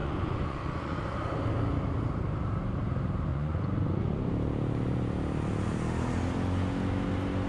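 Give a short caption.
A vehicle engine running under heavy rumble and wind noise.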